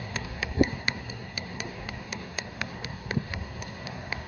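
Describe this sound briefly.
Field hockey stick tapping a hockey ball side to side on artificial turf during a one-handed, left-hand dribbling drill.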